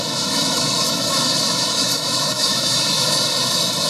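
Steady background din of a large exhibition hall: an even wash of noise with no distinct sounds standing out.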